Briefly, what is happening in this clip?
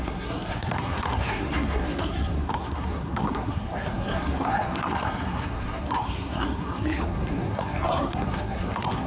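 Frontón a mano rally: irregular sharp smacks of a bare hand striking the hard ball and the ball hitting the concrete wall and floor.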